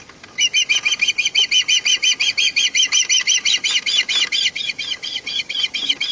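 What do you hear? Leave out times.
Osprey calling at the nest.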